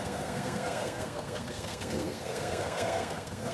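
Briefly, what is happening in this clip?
Two-stroke enduro dirt bike climbing a steep rocky hill, its engine revving up and down again and again as the rider works the throttle for grip.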